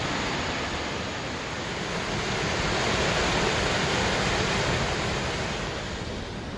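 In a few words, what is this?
stream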